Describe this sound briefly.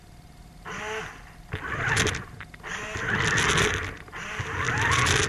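Small geared electric drive motors of a homemade toy robot whirring in short stop-start bursts, their pitch wavering, as the robot turns in place. A faint steady hum runs underneath.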